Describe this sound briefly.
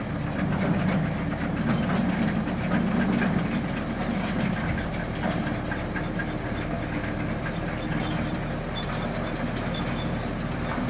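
Heavy dump truck and trailer working while the trailer's gravel load is moved onto the truck: a loud engine rumble with irregular clanks and knocks.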